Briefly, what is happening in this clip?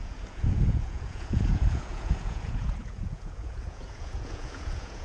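Shallow water swishing and lapping, with wind buffeting the microphone.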